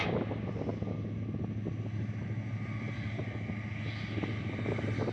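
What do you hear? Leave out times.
Freight locomotive air horn sounding for a grade crossing: a long blast.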